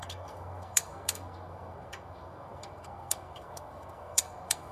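Click-type torque wrench clicking as it reaches set torque on the intake manifold bolts: two sharp clicks about a third of a second apart about a second in, and another pair near the end, over a steady low hum.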